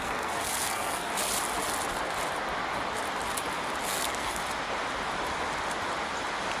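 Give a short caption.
Steady hum of distant city traffic.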